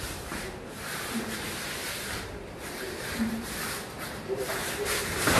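Scuffling of two wrestlers grappling on a rubber floor mat: bodies, clothing, knees and bare feet rubbing and shifting in irregular rustles, growing louder near the end.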